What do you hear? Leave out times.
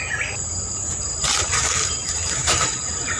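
Forest ambience: insects trilling steadily at a high pitch, one of them pulsing evenly, with bursts of bird chirping several times.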